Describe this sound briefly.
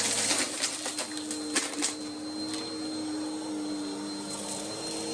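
Vacuum cleaner running with a steady motor whine, sucking up dirt.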